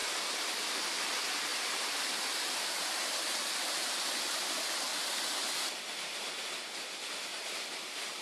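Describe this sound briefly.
Waterfall rushing steadily as water cascades over rock into a pool.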